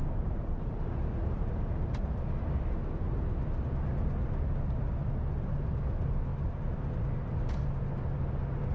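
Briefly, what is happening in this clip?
MAN TGX truck driving at a steady pace: an even drone of the diesel engine with tyre and road noise.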